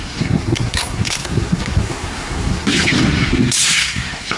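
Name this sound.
rifle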